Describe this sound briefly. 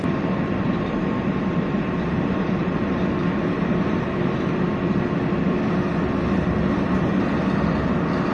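Steady low rumble of a large car ferry under way: its engines and hull noise.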